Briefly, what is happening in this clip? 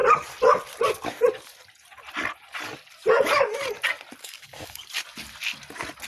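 Dogs barking in short pitched bursts.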